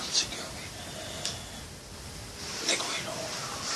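Only a man's faint whispered speech, with soft hissy consonants; no other sound stands out.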